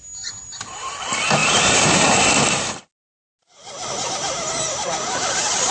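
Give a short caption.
Small electric motors and geared drivetrains of radio-controlled crawler trucks whirring as they climb loose dirt, broken by edit cuts.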